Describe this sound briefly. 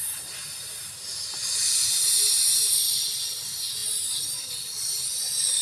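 Refrigerant (freon) gas hissing at a fitting on an LG refrigerator compressor's line while the system is charged to find a leak.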